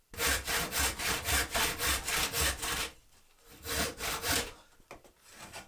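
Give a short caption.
A hand tool rubbing back and forth across the worn wooden top of an antique chair arm, smoothing it down.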